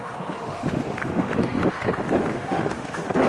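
Voices of several people talking close by, outdoors, with no single loud event.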